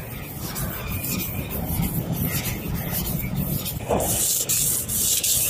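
Sandpaper rubbing back and forth along the groove of a steel katana blade in short strokes. It is faint at first and grows louder from about four and a half seconds in.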